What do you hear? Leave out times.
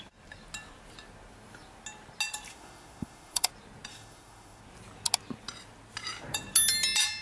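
Metal spoons clinking against china plates and teacups in a run of short sharp clinks.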